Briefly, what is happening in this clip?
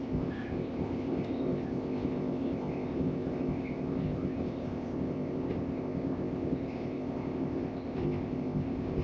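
Kazan Metro train running at speed through a tunnel, heard from inside the car: a steady, loud rumble of wheels and running gear that does not change.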